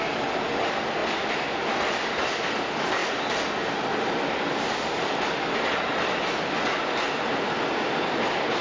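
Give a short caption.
New York City Subway train of stainless-steel cars running through an underground station, its wheels clattering steadily over the rails with a loud, continuous, echoing rumble.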